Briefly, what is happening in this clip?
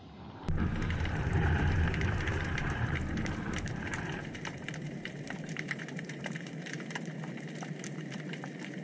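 Underwater ambience: a steady hiss of water noise thick with tiny crackling clicks.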